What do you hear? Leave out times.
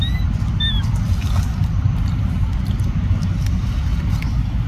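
A newborn macaque's short, high, arching squeaks.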